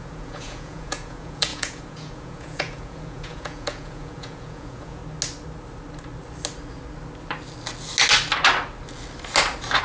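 Scattered faint clicks and taps as a new laptop is handled. About seven and a half seconds in comes louder crackling as its protective plastic film is peeled off.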